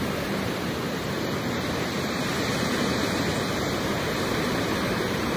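Wind blowing through grass: a steady rushing noise with no breaks, its weight low down, with wind in trees further off.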